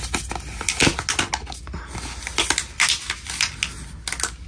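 Protective film wrap being peeled off a new smartphone: a string of short crackles and rustles, with sharper snaps about a second in and about three seconds in.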